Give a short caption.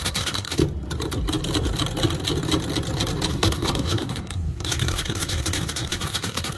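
Wire whisk beating liquid in a glass measuring cup: a fast, even rattle of the metal wires clicking against the glass.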